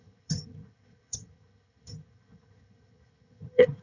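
Computer keyboard keys clicking as text is typed: three short, sharp taps about three-quarters of a second apart, then a man says "okay" near the end.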